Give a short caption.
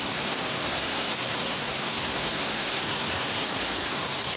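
Heavy rain and floodwater rushing across a paved walkway, a steady, unbroken hiss.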